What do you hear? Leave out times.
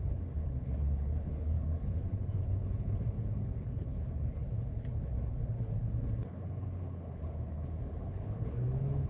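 Manual-transmission car's engine and road noise heard from inside the cabin while driving.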